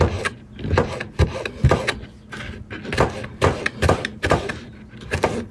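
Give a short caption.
Kitchen knife dicing green bell pepper on a plastic cutting board.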